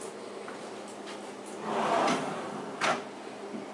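A Fabuwood Classic series cabinet drawer with a wooden dovetailed box is slid shut. A brief sliding rush about two seconds in is followed by a sharp knock as the drawer closes.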